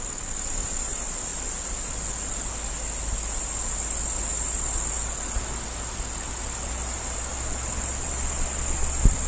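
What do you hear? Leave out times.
Field insects chirring steadily in a high-pitched band, over a low wind rumble on the microphone.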